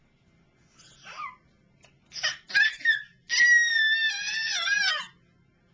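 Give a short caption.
Toddler squealing with laughter: a few short high squeals.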